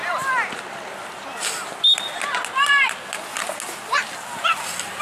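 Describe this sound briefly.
Voices shouting across an open soccer field.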